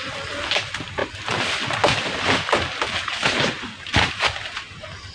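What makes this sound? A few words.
dry leaves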